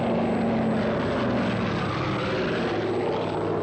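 Douglas DC-6 airliner flying past low, its four piston radial engines and propellers droning loudly and steadily.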